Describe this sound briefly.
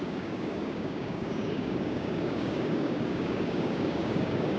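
Steady rush of ocean surf washing onto the beach.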